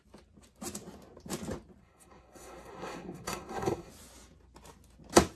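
Utility knife slitting the tape along the seam of a foam shipping box, in a series of short scraping strokes, with one sharp knock about five seconds in.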